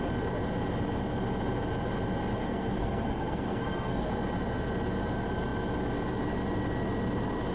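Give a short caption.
Helicopter turbine engine and rotor noise heard on board in flight: a loud, steady drone with a constant high-pitched turbine whine over it.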